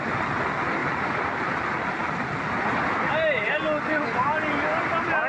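Loud, steady rush of floodwater pouring across a road, with people's voices coming in over it about halfway through.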